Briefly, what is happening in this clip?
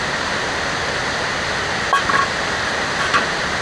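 Steady rush of a forest stream.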